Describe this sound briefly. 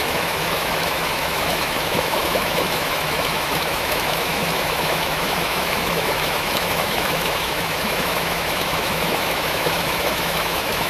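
Creek water rushing steadily over rocks and shallow riffles.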